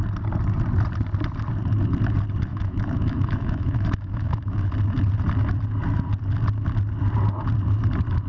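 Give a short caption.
Mountain bike ridden over a rough dirt trail: a steady low rumble of wind and ground noise on a camera mounted on the bike, with scattered rattles and clicks as the bike jolts over bumps.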